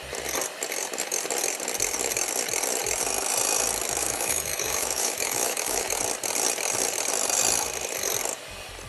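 Handheld electric mixer running steadily, its twin beaters churning melted chocolate and butter into egg batter in a glass bowl. The sound drops in level near the end.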